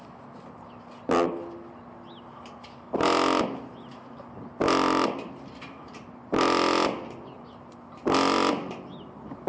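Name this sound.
sousaphone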